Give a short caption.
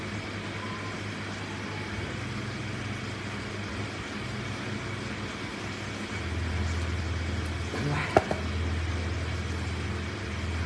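Low, steady rumble of background noise that grows louder in a couple of steps.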